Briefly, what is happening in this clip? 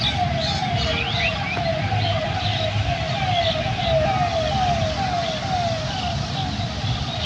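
A siren-like signal of quick falling notes repeats steadily and evenly, without a break, over a low rumble of traffic.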